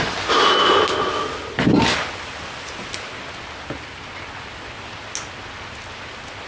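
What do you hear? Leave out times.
Metal engine parts of a Honda Super Cub C90 clattering in the crankcase as a gear and its shafts are pushed into place.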